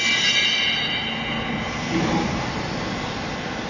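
A vertical hydraulic baler's motor and pump start up suddenly with a high whine that fades after about two seconds, then keep running steadily.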